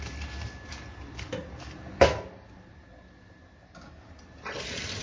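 Boiled orange blossoms and their water poured from a pot into a stainless-steel colander in a sink, with one loud metal clank about two seconds in. From about four and a half seconds in, a steady stream of water pours over the blossoms in the colander.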